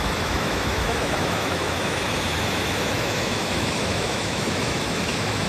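Steady, even rush of a shallow mountain river running over stones, with a waterfall upstream.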